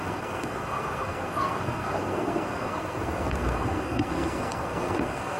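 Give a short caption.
Young puppies squeaking.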